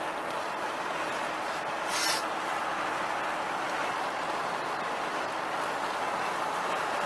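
Steady road and tyre noise heard inside a car's cabin at highway speed, with a brief hiss about one and a half seconds in.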